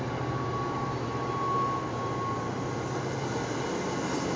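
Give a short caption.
MBTA commuter rail coaches passing close by at speed: a steady rush and rumble of wheels on the rails.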